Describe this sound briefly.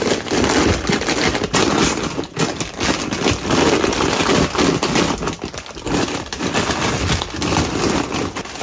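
Plastic packets of instant noodles crinkling and rustling as they are picked up, shifted and folded in a drawer, including a plastic multipack bag being handled.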